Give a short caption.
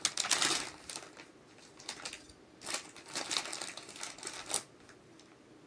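Clear plastic bag crinkling and rustling in irregular bursts as it is handled and emptied, with a few sharp clicks of plastic toy pieces.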